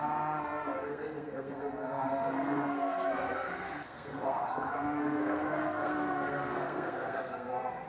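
Cattle mooing: two long calls, the second beginning about halfway through, each sliding slightly down in pitch.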